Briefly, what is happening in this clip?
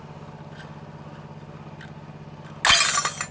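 Footsteps crunching on gravel, a few sharp steps early on.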